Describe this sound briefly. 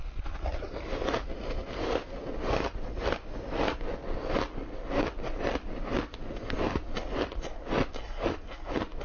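Ice chunks coated in matcha and milk powder being bitten and chewed, close-miked.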